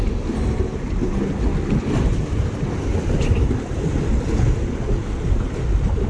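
Wind noise on the microphone with sea waves washing against concrete breakwater blocks.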